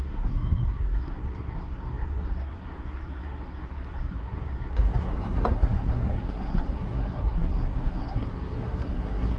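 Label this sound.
vehicle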